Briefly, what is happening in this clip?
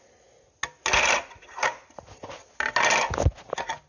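Handling noise close to the microphone: small hard objects clattering, knocking and being set down.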